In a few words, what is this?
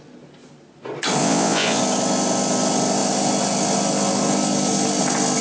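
espresso machine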